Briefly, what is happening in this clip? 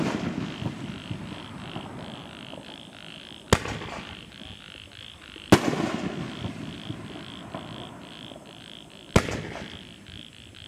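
A 3-inch, 9-shot consumer firework cake firing aerial shells: five sharp booming reports at uneven intervals, each trailing off in a rolling rumble.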